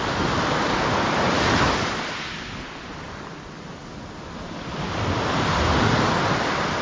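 Mediterranean waves breaking and washing up a beach. Two swells of surf each rise and fade over three or four seconds: the first peaks about one and a half seconds in, the second a little past the middle.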